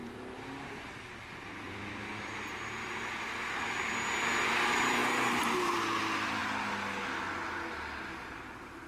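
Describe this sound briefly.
Abarth 500's turbocharged 1.4-litre four-cylinder exhaust.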